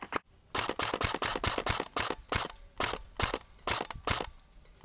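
Airsoft gun firing a rapid string of sharp shots, several a second, slackening briefly near the end.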